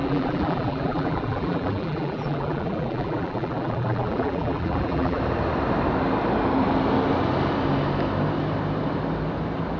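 Road traffic crossing a wet city junction: cars, a van and a lorry passing with a low engine hum over a steady wash of traffic noise.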